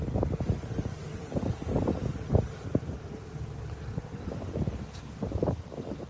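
Wind buffeting the phone's microphone outdoors: irregular low rumbling gusts and flutter.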